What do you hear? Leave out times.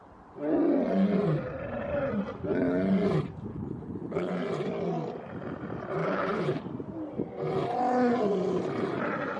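Lion roaring over and over.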